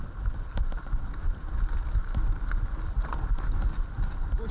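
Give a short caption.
Mountain bike rolling fast over a bumpy dirt forest trail, heard through an action camera riding on the bike or rider: a constant low rumble and buffeting from the ride and wind on the microphone, with scattered rattles and knocks from the bike over bumps.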